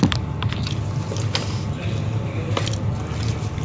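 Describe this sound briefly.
Close-up eating of crispy fried chicken: chewing.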